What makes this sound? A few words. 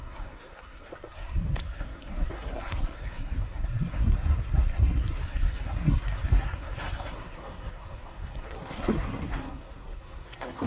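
river rapids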